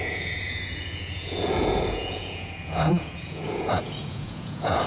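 A man's heavy, laboured breathing: short gasping breaths about once a second, growing louder from about three seconds in. Over the forest background, a bird sings a high, falling trill near the end.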